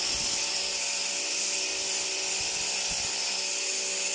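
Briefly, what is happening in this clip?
Pressure washer rinsing snow foam off a car.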